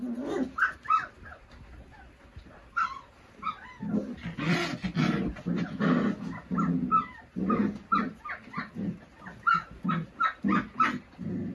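A litter of month-old Doberman pinscher puppies whining, yipping and growling at play, in a quick run of short high calls that grows busier partway through, with low growls mixed in.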